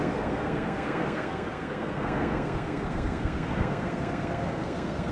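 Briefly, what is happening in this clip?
Quad Mercury 450R outboards on a Cigarette 42 Huntress running at low cruising speed: a steady engine hum over the rush of water along the hull, with wind buffeting the microphone.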